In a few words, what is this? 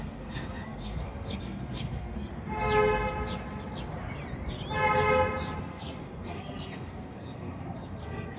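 bird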